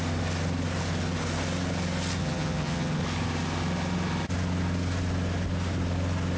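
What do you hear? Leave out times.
A sailboat's engine running steadily at constant speed while the boat motors along, a steady low drone with the rush of water and some wind noise over it.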